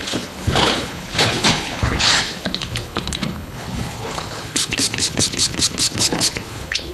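Handling noises from barber products: light rustles and knocks, then a quick run of sharp clicks, several a second, from about four and a half seconds in, as a small product bottle is worked over the hand.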